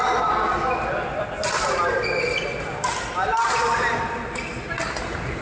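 Badminton rackets striking a shuttlecock during a doubles rally: a few sharp pops spread a second or more apart, echoing in a large hall.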